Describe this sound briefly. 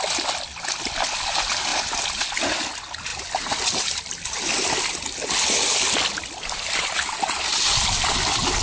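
Hands scooping and slopping through wet mud and shallow muddy water, with irregular small splashes and squelches.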